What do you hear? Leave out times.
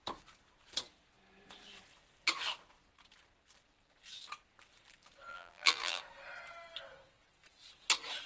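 Metal ladle clinking and scraping against a steel wok as sauce is spooned over fried fish, several sharp knocks at irregular intervals. A rooster crows in the background.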